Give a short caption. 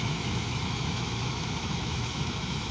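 Massey Harris combine harvester running and threshing as it drives off across the field: a steady engine and machinery drone that slowly fades with distance.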